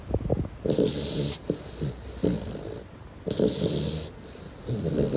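A ten-week-old Hungarian Vizsla puppy snoring in its sleep, with a snore about every second and a half and a few short clicking breaths near the start.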